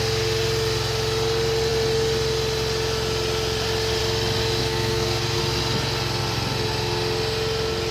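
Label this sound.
skid steer engine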